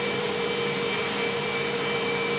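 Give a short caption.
Portable duct blower running steadily: a constant hum with a thin, high, unchanging whine over an airy rush.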